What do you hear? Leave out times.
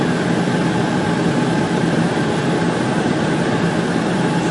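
Steady mechanical hum and whir with a few constant tones running through it, unchanging in level.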